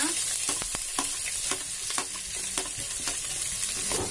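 Chopped onions sizzling in hot oil in a metal pot, with repeated clicks and scrapes of a slotted spoon stirring them against the pot and a louder knock near the end.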